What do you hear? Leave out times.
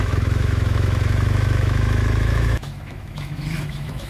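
Motorcycle engine running under way, with wind and road noise.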